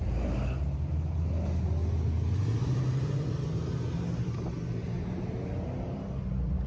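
Car engine running loudly at low speed in slow cruise traffic, a deep steady sound. The tone shifts slightly about two and a half seconds in.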